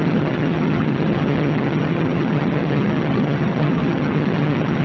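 Steady low rushing water noise of an underwater ambience, even throughout with no distinct events.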